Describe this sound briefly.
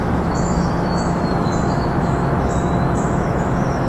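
Small birds chirping in quick, short high notes, many of them overlapping, over a steady low background rush of the woods.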